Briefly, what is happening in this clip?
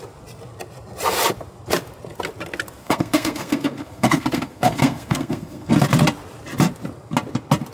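Thin titanium panels of a folding wood stove clinking, tapping and scraping against one another as they are slotted together, in irregular sharp metallic knocks with short rubs between.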